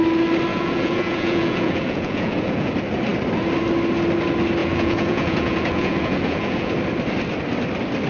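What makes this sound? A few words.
steam locomotive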